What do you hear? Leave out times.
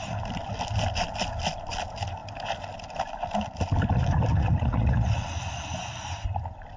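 Scuba diver's breathing heard underwater.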